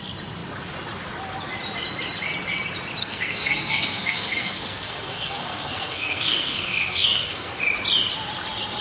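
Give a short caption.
Birds calling: many short, overlapping chirps and calls.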